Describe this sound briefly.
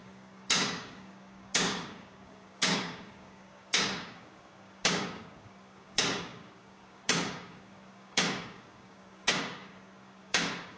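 Hammer striking a steel driver seated on a cylinder liner, driving the liner into a Nissan UD engine block.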